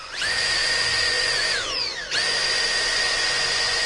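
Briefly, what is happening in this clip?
Cordless drill boring into the wooden wedge in a chair seat's spindle joint, drilling the wedge out piece by piece to free the joint.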